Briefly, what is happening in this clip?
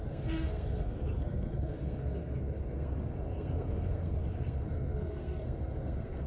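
Steady low rumble of a natural-gas city bus running along a street, heard from inside the cabin.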